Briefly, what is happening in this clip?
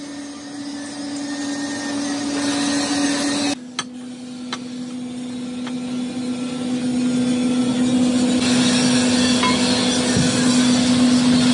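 Hand hammer tapping on steel plate in scattered strikes, some in quick clusters, as a curved steel band is worked onto a flat plate. A steady hum runs underneath and shifts in pitch a few times.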